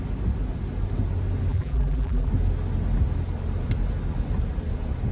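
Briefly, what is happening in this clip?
Steady low rumble of a car driving: road, tyre and engine noise.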